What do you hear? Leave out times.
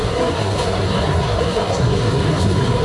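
A steady mechanical hum with a constant tone throughout, the sound of a running motor nearby rather than of the engine being worked on. A few faint light clicks come from the valve cover and its fittings being handled.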